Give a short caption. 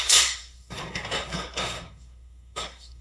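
Cardstock and a paper trimmer being handled on a wooden desk.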